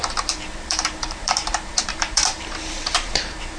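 Typing on a computer keyboard: irregular keystrokes, a few a second, with short pauses between runs.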